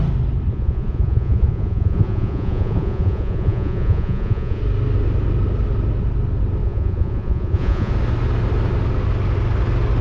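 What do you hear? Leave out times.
Steady vehicle engine and road noise with heavy wind rumble on the microphone while moving along a city street.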